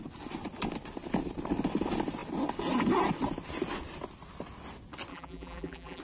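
Irregular knocks and slaps, most of them in the first half, as a freshly landed giant snakehead thrashes against a fishing bag on the sand and is handled.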